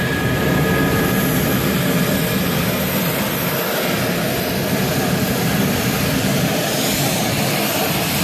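F-16 fighter jet taxiing at close range, its jet engine running steadily with a high whine over a loud rush.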